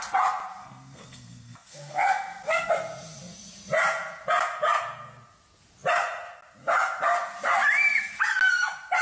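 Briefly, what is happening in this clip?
A dog barking repeatedly at a polar bear, in runs of several sharp barks with short pauses between them.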